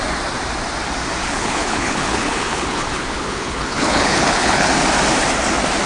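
Small ocean waves breaking and washing up a sandy shore, a steady wash of surf that grows a little louder about two-thirds of the way through.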